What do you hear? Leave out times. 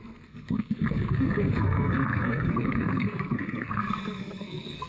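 Scuba regulator breathing heard underwater.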